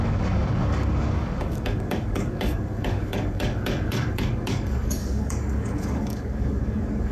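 Small hammer tapping a nail into a wall: about a dozen quick, light, evenly spaced taps, about four a second, followed by a few softer clicks.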